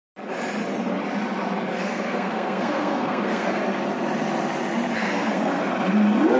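A convoy of cars rolling past at low speed with steady engine and road noise. From about five and a half seconds in, Lamborghini engines are revved again and again, rising and falling in pitch and growing louder as they pass close.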